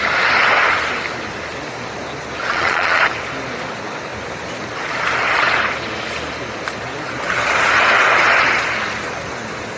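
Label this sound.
ocean waves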